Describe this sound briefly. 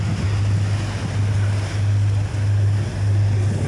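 Engine of the passenger ship KM Sabuk Nusantara running under way: a steady low drone with a slow, regular throb. Over it is an even hiss of water rushing past the hull and wind on the microphone.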